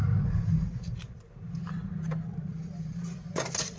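Low rumble that swells in the first second and again around two to three seconds in, then a quick cluster of sharp clicks near the end as the replacement phone back glass panel is handled on the rubber repair mat.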